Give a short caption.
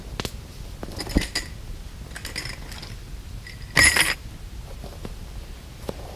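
Small metal items clinking and jangling a few times as gear is unpacked from a bag on the ground.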